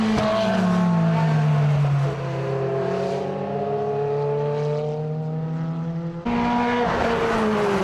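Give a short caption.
Sports car engines on track at high revs, the pitch climbing under acceleration and dropping back through gear changes and downshifts, over and over.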